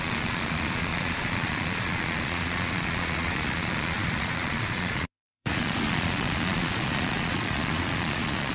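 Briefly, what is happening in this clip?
Waterfall cascading over rocky steps: a loud, steady rush of falling water.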